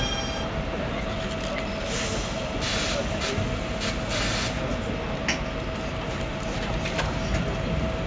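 Bombardier TVR rubber-tyred guided tram coming to a stop: its electric motor whine falls away within the first second. It then stands humming steadily, with several short hisses of released compressed air about two to five seconds in.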